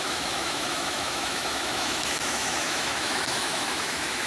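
A small, narrow waterfall rushing steadily into a pool, with a few faint clicks a couple of seconds in.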